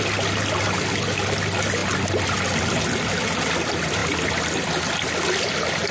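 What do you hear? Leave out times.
Shallow mountain stream running over stones.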